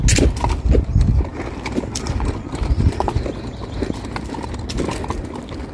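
Footsteps on a paved path, irregular knocks and scuffs a few times a second.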